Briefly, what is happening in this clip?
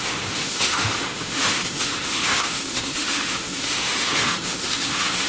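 A hand mixing moist dumpling filling of minced cabbage, carrot, zucchini, mung bean noodles and plant-based meat in a stainless steel bowl: a continuous rustling, broken by many short sharper ticks.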